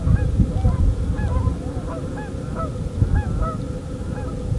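A flock of tundra swans calling as they fly over: many short, overlapping arched calls, several a second, over a low rumble.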